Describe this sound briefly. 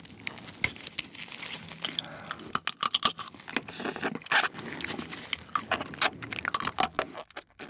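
Close-miked eating of soy-sauce marinated raw crab: wet chewing and small crackles.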